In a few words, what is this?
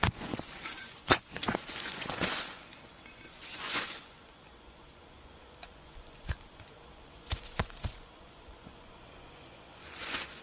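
digging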